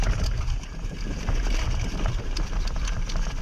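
Mountain bike riding down rocky dirt singletrack: tyres rolling over rock and gravel, with frequent short rattles and knocks from the bike, and wind buffeting the microphone.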